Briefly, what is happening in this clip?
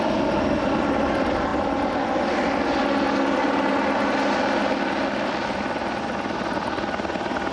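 Airbus A220-300's Pratt & Whitney PW1500G geared turbofans running at taxi power.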